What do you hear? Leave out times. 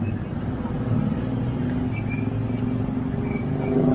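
Street traffic.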